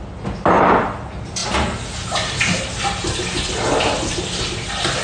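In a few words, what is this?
water tap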